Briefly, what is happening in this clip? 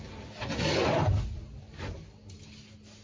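Rake scraping old shavings and lime bedding across a wooden coop floor in about four rough strokes with short pauses between them.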